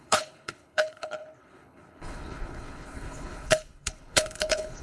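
Google Home Mini smart speaker, with a plastic body and rubber base, dropped about three feet onto concrete. A sharp hit is followed by a few quick bounces, each with a short ringing tone. A second run of hits and bounces comes about three and a half seconds in, over a steady outdoor noise.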